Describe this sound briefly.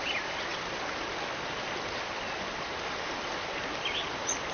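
Steady rushing of flowing river water, with short, high bird chirps scattered throughout.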